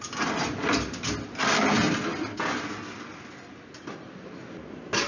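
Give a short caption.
Sheet-metal and finned-coil handling noises as a refrigeration evaporator coil is shifted and set down.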